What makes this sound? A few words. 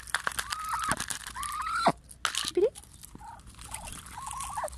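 duck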